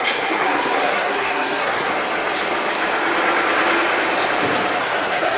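Steady background noise with a faint even hum and no speech: lecture-room background noise.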